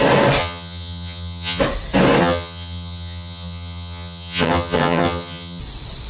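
Short hissing, rustling handling noises from things being moved at a workbench, in three clusters about two seconds apart.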